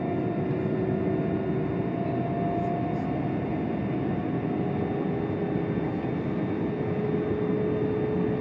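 c2c electric train running at speed, heard from inside the carriage. The steady rumble of wheels on track carries a faint whine that rises slowly in pitch.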